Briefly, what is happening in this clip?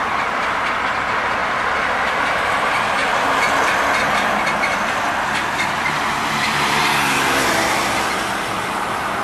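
Heavy diesel trucks passing on a highway one after another: engine drone and tyre noise swell as each goes by.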